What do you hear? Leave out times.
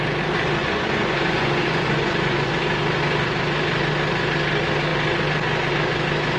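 Backhoe loader's diesel engine running steadily at low revs as the machine creeps slowly forward.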